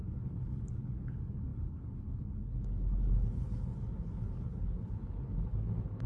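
Car driving on the road: a steady low rumble of engine and tyres, swelling briefly about two and a half seconds in.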